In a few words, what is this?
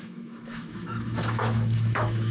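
chainsaw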